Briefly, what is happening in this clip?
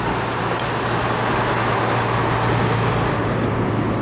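Distant engine drone over outdoor ambience.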